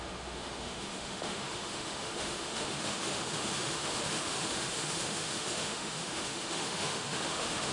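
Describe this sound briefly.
Floodwater hissing and spraying against the underside and wheel arches of a 1993 Vauxhall Astra 1.4i petrol as it drives through a flooded road, heard from inside the cabin, with the engine's low hum underneath.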